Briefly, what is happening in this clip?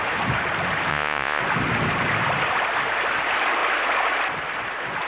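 Steady rushing noise played back from a cassette recording of a 1980s Soviet pop album.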